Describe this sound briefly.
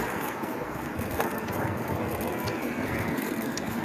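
Street traffic noise heard from a bicycle.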